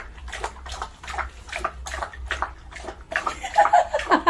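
Dog lapping water from a plastic bowl, in quick repeated laps about four a second. A louder, voice-like sound joins near the end.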